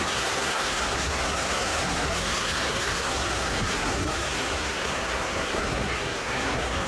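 Steady rushing noise of rain and floodwater around a car moving slowly through a flooded street, with wind buffeting the microphone.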